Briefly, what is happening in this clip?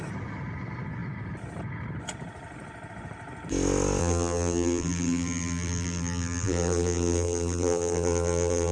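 Honda CRF250 Rally's single-cylinder engine running as the bike is ridden, first with a rougher, noisier sound on a dirt track.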